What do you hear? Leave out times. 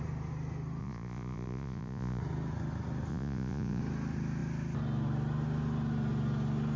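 Small engine of a converted riding lawn mower running steadily under load.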